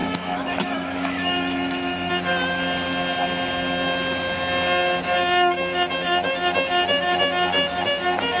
Street band, los monkys, playing on the Maggiore square in Bologna
Bologna, Italy, 15 October 2007